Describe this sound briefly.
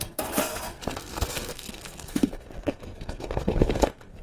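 Thin stainless-steel rods of a folding fire-pit frame clinking and rattling against each other as it is taken out of a plastic zip bag and unfolded, with rustling of the bag. The sound is a series of irregular light metal clinks and knocks.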